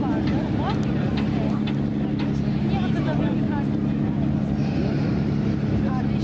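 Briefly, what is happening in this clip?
A boat engine's steady low drone.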